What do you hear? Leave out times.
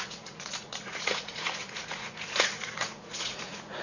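Foil wrapper of a Yu-Gi-Oh! booster pack crinkling as it is opened and handled, an irregular run of sharp crackles.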